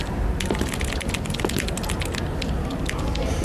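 Computer keyboard being typed on: irregular, quick key clicks over a steady low room hum.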